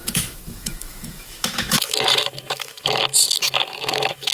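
Scraping, rustling and small clicks of a brass lock cylinder and tools being handled on a table. A faint steady hum sits under the later part.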